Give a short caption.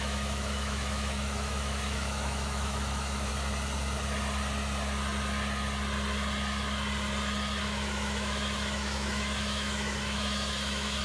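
Spray-injection road patcher's engine and blower running steadily while the hose nozzle blasts emulsion-coated stone chips onto cracked asphalt.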